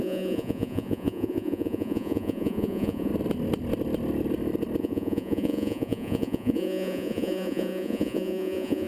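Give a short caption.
Off-road motorcycle engine under constant throttle changes, its pitch rising and falling again and again as the bike is ridden along a dirt trail.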